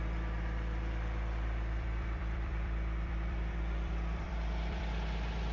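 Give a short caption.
Caterpillar 345D L excavator's C13 diesel engine idling steadily, with a deep hum.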